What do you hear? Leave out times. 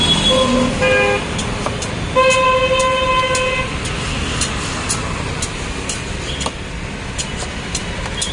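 Steady road-traffic rumble with vehicle horns honking.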